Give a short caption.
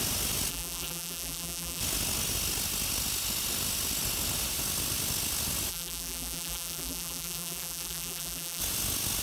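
Cincinnati vertical milling machine with a 1-inch four-flute carbide end mill, steadily cutting along the edge of a plasma-cut plate about a tenth of an inch deep under hand feed.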